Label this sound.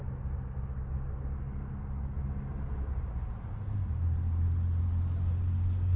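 engine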